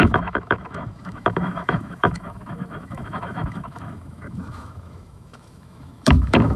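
Irregular knocks and clicks of gear on a fishing kayak during a fight with a catfish, then a loud rush of handling noise about six and a half seconds in as the fishing rod swings up against the camera.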